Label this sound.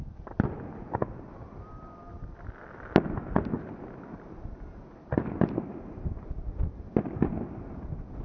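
fireworks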